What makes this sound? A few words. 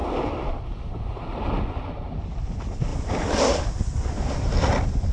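snowboard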